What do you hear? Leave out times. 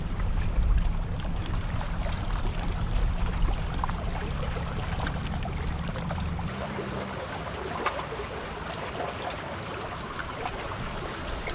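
The low, steady hum of a boat engine out on the sea.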